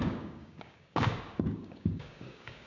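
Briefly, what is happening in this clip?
Corded Craftsman electric chainsaw winding down after finishing a cut through a pine beam.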